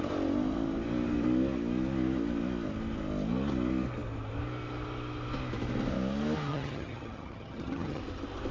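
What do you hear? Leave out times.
Dirt bike engine running under the rider's throttle on rough single-track, its revs rising and falling constantly.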